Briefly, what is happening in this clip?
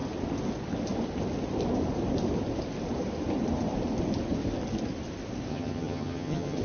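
Steady rain with many fine drop ticks, under rolling thunder.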